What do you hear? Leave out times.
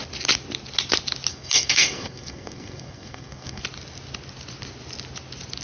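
Soft modelling clay being pulled apart, squeezed and pressed together by hand, giving sharp sticky crackles and tearing clicks.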